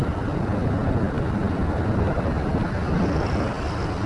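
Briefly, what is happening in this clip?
Steady wind rush and engine and road noise from a moving motorcycle, with a few swells as other vehicles pass.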